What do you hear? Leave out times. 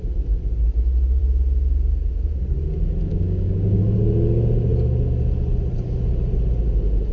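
Mercedes-Benz SLK 55 AMG's V8 engine rumbling at town speed, heard from a dashcam on the car, with tyre and road noise underneath.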